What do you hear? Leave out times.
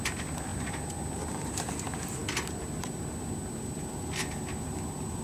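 Boat engine running steadily under way, a low rumble with a faint steady high whine over it and a few scattered short clicks.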